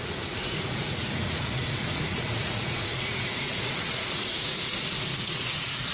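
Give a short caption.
Model diesel locomotives (a Fleischmann V100 and a Roco V90) running on the layout.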